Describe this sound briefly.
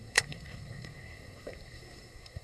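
Small water slaps and lapping against a boat's hull.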